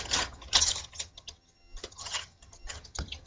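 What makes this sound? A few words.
foil wrapper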